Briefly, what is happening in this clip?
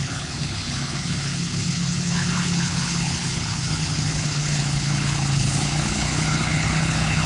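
Small ATV engines running steadily, growing louder as the quad bikes come closer.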